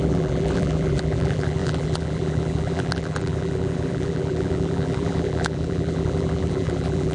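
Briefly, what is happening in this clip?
Car being driven along a road: a steady low engine and tyre drone, with a few brief clicks now and then.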